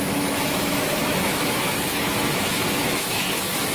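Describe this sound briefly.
Steady mechanical din of pellet mill plant machinery running, with a Hyster forklift working close by as it lifts and moves a bulk bag.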